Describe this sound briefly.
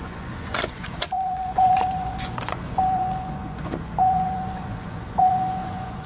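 Keys jangling and clicking into a 2009 Chevrolet Impala's ignition.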